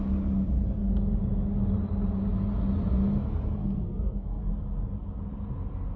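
Scania R tractor unit's diesel engine idling steadily, a low rumble heard from inside the cab.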